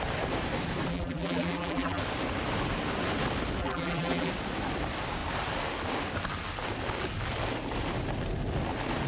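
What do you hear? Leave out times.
Microburst storm wind rushing over the sailboat and buffeting the microphone in a dense, steady noise with a strong low rumble, mixed with heavy rain on the cockpit's canvas bimini.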